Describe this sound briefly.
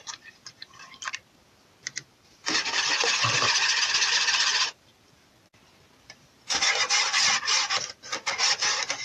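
Metal spoon stirring coconut milk in a stainless steel pot, scraping against the pot's bottom and sides in several bursts.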